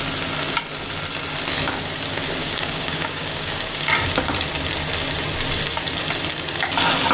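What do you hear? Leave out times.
Paneer slabs and diced bell peppers sizzling steadily as they fry in a little oil in a nonstick frying pan, with a spatula clicking and scraping against the pan as it turns the paneer.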